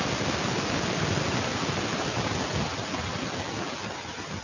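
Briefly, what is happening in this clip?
Steady hiss of background noise from a participant's open microphone on a video call.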